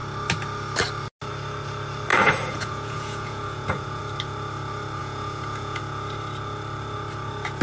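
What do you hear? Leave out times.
A metal spoon stirring oatmeal in a plastic container, with scattered sharp clicks and quick runs of taps against the container, over a steady low hum.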